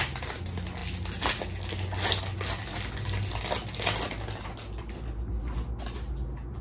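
Foil booster-pack wrapper crinkling as it is handled and the cards are pulled out of it, with sharper crackles now and then; it quiets down after about four seconds.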